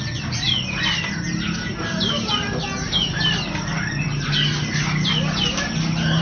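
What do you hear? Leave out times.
Many caged songbirds chirping and calling at once: a dense run of short, falling chirps over a low steady hum.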